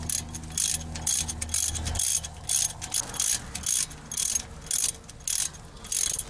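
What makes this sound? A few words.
ratchet wrench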